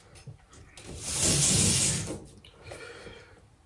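A man breathing out, one long breath of about a second and a half, followed by a fainter breath.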